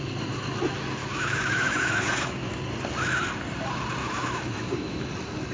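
Electric motors and gearboxes of RC scale crawler trucks whining in short bursts of about a second as they climb a dirt slope, over a steady low hum.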